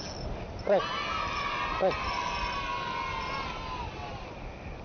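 A Shimano FX1000 spinning reel whirring steadily for about three seconds, its pitch sinking slightly as it slows and then fading out. A snakehead has just struck the lure on ultralight tackle.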